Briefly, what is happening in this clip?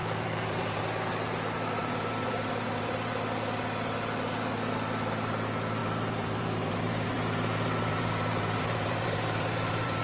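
John Deere 4230's turbocharged 404 cubic-inch six-cylinder diesel running at a steady speed while it drives a PTO dynamometer on its dyno run.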